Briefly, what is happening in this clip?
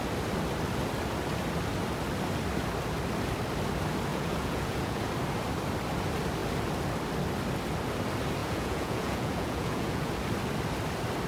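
Small waterfall pouring over a rock ledge into a plunge pool: a steady, unchanging rush of falling and churning water.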